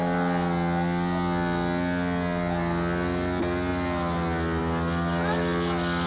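Motorcycle engine held at steady high revs during a burnout, a single unbroken note, the rear tyre spinning on the spot and throwing off smoke.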